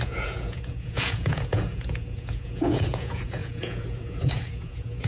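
Fillet knife blade ticking and scraping over a perch's rib bones as the fillet is cut away, a few scattered soft clicks. Hearing the bones tick means the blade is following them closely, taking as much meat as possible.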